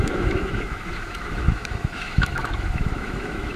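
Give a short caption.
Water gurgling and sloshing close to the microphone, with scattered sharp knocks.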